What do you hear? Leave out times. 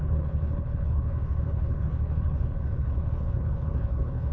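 Semi truck's diesel engine running with a steady low drone, heard from inside the cab, with a constant mid-pitched whine over it.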